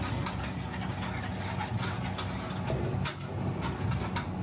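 A motorised food-processing machine running with a steady low hum, with frequent sharp clicks and clatter over it.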